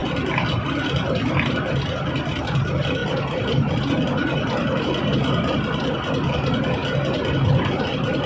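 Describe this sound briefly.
Heavy diesel engine idling steadily, a low, even hum.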